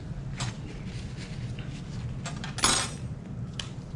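Light clinks of a metal lab spatula against a glass test tube while aspirin powder is tipped in, then a louder short clatter just under three seconds in as the spatula is put down on the lab bench. A steady low hum sits underneath.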